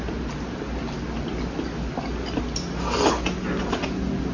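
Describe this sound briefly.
Close-up eating sounds of beef sinigang and rice eaten by hand.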